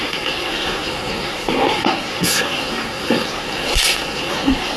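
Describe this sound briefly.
Irregular small clicks, taps and scrapes of hands working on a multimeter's plastic battery compartment: a screwdriver on the cover screw, a utility knife on the battery packaging, and batteries pressed into the compartment.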